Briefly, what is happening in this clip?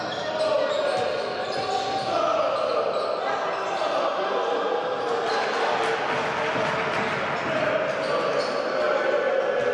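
Basketball game sound in a large arena: a ball dribbling on a hardwood court under steady crowd voices and chanting.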